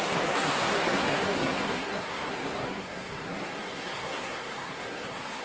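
Rushing sea water and wind noise, fading out slowly.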